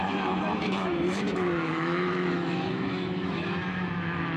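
Several race car engines running hard at once, their pitches wavering up and down as the cars accelerate and lift off.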